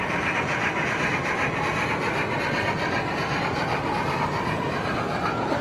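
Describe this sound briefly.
Model passenger train running along a layout's track.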